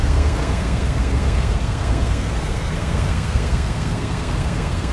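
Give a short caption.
Sound-designed creature vocal effect: a loud, steady, low rumble with a hiss over it, without clear pitch or pauses.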